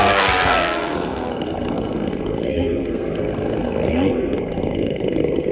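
A Seagull P-47 radio-controlled model plane's O.S. 155 glow engine at high power in a fast low fly-by. Its pitch drops steeply as it passes in the first second or so, then it carries on quieter in the distance with two brief swells up and down in pitch.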